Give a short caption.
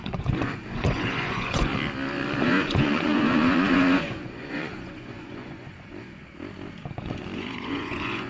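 Motocross bike engine heard from on board, revving hard in repeated bursts and dropping off the throttle between them as the bike rides a dirt track. Sharp knocks and clatter from the bike over the bumps.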